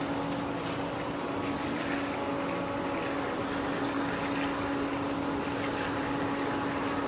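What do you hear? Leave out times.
Pool circulation pump humming steadily on one low note, over the constant rush of water spilling over the swimming pool's edge.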